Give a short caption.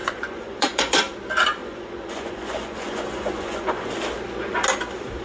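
A metal spoon scraping and clinking against an opened tuna can and a stainless steel pot while tuna is spooned onto macaroni.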